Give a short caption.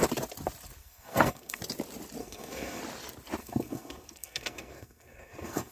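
Footsteps crunching and scraping on loose dark volcanic cinder and rock, in an uneven scramble.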